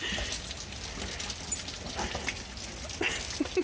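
Steady patter of rain on a soaked driveway, with a few short, sharp sounds close together near the end.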